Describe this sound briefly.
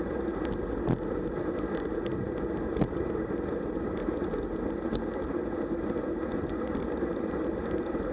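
Wind rushing over a bike-mounted camera's microphone at road-riding speed, with tyre and road rumble and a few sharp knocks from bumps.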